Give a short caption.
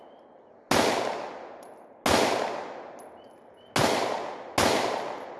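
Glock 43 9mm pistol fired in slow, deliberate single shots.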